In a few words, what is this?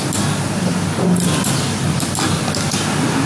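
computer mouse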